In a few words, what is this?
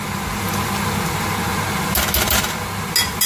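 spoon and pot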